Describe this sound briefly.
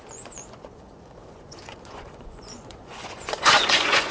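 Rustling of olive leaves and twigs with a patter and clicking of olives as they are picked and sorted by hand.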